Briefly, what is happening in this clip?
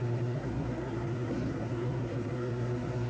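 Lathe motor running at a steady hum as it spins a poured pen blank, with a hand-held turning tool cutting at the blank.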